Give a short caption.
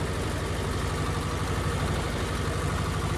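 Władimirec T-25 tractor's two-cylinder air-cooled diesel engine running steadily under load as the tractor drives through the crop pulling a field sprayer, heard from the cabless driver's seat.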